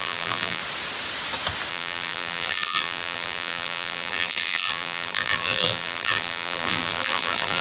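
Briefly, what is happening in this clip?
A steady hiss.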